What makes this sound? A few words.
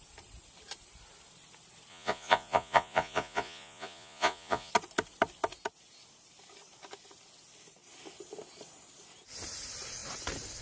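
hammer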